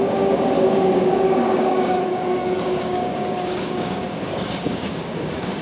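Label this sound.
freight train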